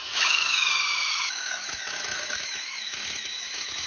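Cordless drill spinning a small cutter inside an ABS drain pipe, squealing as it cuts the plastic down to length. It starts abruptly, and its pitch falls over the first second, then holds steady.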